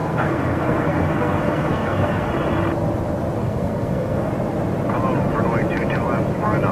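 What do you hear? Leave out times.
Jet airliner engines heard as a steady distant rumble, with air traffic control radio over it.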